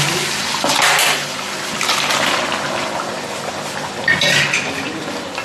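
Cookware clattering in an aluminium karahi, with liquid sloshing, as pressure-cooked mutton and its broth go into the pan and a wooden spoon stirs them. There are two loud clatters, one about a second in and one at about four and a half seconds.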